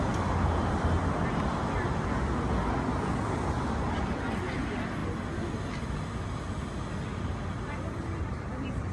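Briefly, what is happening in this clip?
City street traffic.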